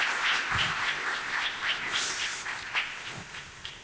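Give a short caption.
Audience applauding.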